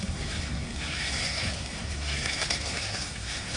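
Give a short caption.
DEERC DE45 rock crawler RC car's electric drive motor and gearbox whining as it drives, cutting in and out in short spurts with the throttle. A few sharp clicks sound along the way.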